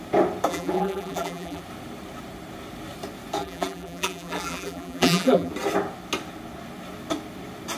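A spatula tapping and scraping in a cooking pan as greens are stir-fried: irregular clinks and knocks, with a louder clatter about five and a half seconds in.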